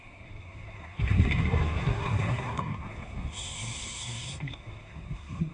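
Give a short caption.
Scuba diver breathing through a regulator underwater.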